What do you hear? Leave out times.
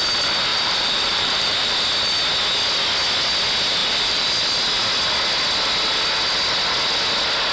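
Electric power saw running and cutting with a loud, steady high whine, measuring about 80 dB at one metre.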